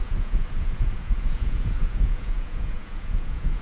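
Uneven low rumble on the microphone, like wind or breath buffeting it, with no speech.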